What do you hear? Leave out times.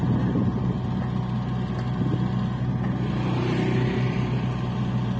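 Steady engine drone of a Hanta F1740C mini asphalt finisher at work.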